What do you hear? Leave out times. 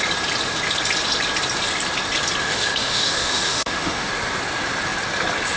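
Kitchen sink faucet running steadily, water splashing over hands and mushrooms being rinsed under the stream.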